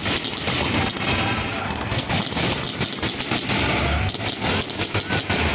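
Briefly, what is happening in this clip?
Aerial firework shells bursting in a rapid, unbroken barrage of overlapping bangs and booms: the closing finale of the fireworks show.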